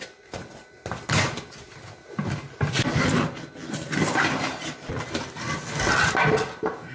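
Tractor tire and steel rim being handled while the rubber inner tube is pushed inside the tire: irregular knocks and thumps with rubber scuffing. There is a sharp knock about a second in, and the loudest knocks come about five and a half seconds in.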